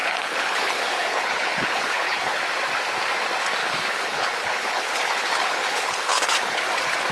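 Steady rushing of a stream, with a brief cluster of sharp clicks about six and a half seconds in.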